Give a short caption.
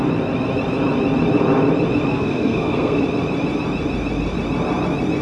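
Thameslink Class 700 (Siemens Desiro City) eight-car electric multiple unit running into the platform and slowing to a stop.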